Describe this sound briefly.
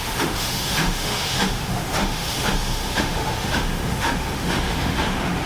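Steam locomotive pulling away from a standstill: a steady loud hiss of steam escaping around its cylinders.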